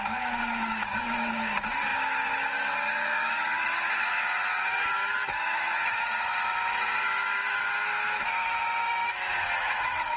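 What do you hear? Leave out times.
Formula Vee race car's Volkswagen-based air-cooled flat-four engine heard from the cockpit at racing speed.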